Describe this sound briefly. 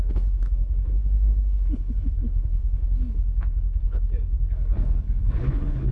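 Sports car engine idling steadily, heard from inside the cabin.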